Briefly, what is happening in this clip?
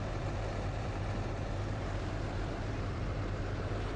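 Cummins ISB 6.7-litre six-cylinder diesel engine of a Freightliner M2 106 truck idling steadily.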